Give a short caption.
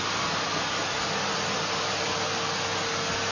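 Numatic tub vacuum cleaner running steadily.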